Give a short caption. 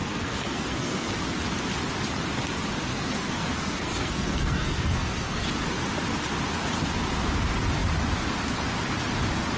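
Steady heavy rain together with rushing floodwater in a swollen creek.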